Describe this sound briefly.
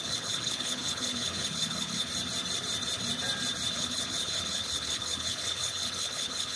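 Machine tool working an engine block's cylinder.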